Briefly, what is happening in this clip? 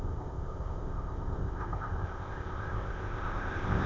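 Container freight train passing close.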